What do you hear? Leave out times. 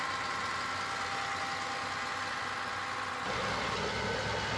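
Caterpillar D6H crawler dozer's six-cylinder diesel engine running steadily.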